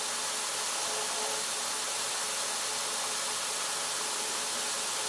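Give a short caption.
Electric belt grinders running while a small cast metal part is held against the moving abrasive belt. First comes a steady motor hum with a high whine.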